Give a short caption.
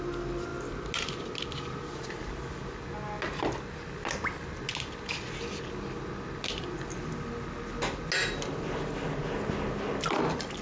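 Irregular clicks and knocks of a fishing knife and its plastic sheath with belt clip being handled, over a steady low background hum.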